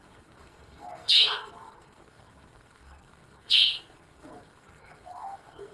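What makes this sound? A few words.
bulbul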